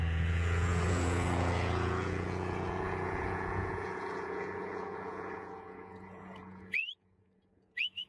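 A motor vehicle's engine running loud and steady, slowly fading and then cutting off suddenly about three-quarters of the way through. A few short, high sweeping chirps follow near the end.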